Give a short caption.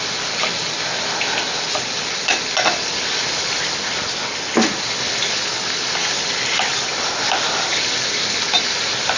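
A kitchen knife dicing tomatoes on a wooden cutting board, about a dozen irregular sharp taps.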